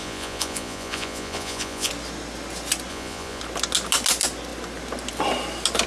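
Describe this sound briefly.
Scattered light clicks and taps of hands handling parts on a turntable's valve amplifier chassis.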